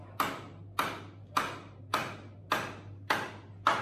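A hammer striking in a steady rhythm, seven blows a little under two a second, each with a short ringing decay, over a low steady hum.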